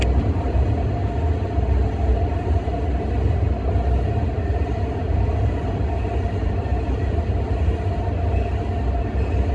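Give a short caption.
Kanto Railway 2300 series diesel railcar running at low speed, heard from the cab: a steady low rumble of the engine and wheels on the rails.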